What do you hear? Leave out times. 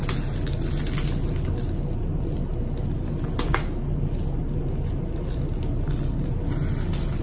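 Bare hands squeezing and crumbling dry, powdery blocks: soft, continuous crunching and crackling with a few sharper cracks, over a steady low hum.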